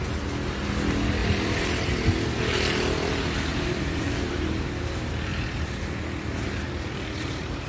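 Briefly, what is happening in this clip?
Diesel truck engine idling.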